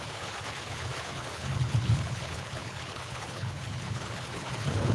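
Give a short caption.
Steady rain, with low rumbles of thunder.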